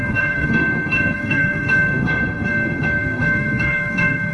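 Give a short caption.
Southern Pacific 4449's chime steam whistle blowing for a grade crossing as the locomotive approaches and passes.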